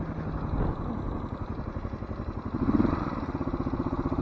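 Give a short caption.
1993 Suzuki DR650's single-cylinder four-stroke engine running on the move, its pitch rising and falling with the throttle.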